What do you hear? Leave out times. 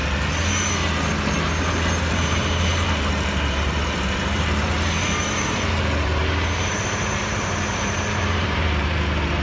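Cat 320B excavator's diesel engine running under load while it digs and loads a dump truck, the engine note rising and falling, with a thin high whine coming and going several times.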